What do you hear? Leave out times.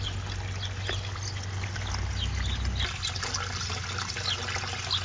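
Pond water pouring from a plastic waterfall spillway into the pond, a steady splashing trickle fed by the pump, over a steady low hum.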